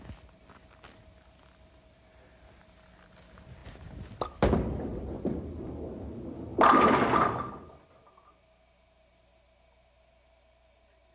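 Bowling ball landing on the wooden lane with a thud about four seconds in, then rolling with a low rumble for about two seconds. It crashes into the pins with a loud clatter and ringing that dies away within about a second.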